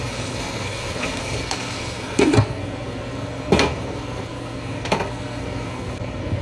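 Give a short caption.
Sliced beef, cabbage and zucchini sizzling in a nonstick pan as a plastic slotted spatula stirs them.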